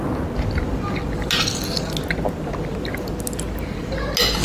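A person chewing a mouthful of bolognese sauce and eating with a metal fork from a glass plate, with two sharp clinks of the fork: one about a second in and a louder one near the end.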